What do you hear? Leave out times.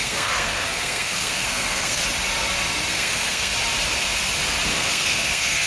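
Fine water spray from a hose nozzle hissing steadily as it wets the soil, over a steady low rumble.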